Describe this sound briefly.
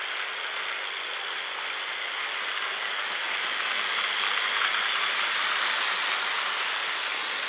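Model train running: an electric model locomotive pulling a string of tank wagons, a steady motor hum with wheels rattling over the track.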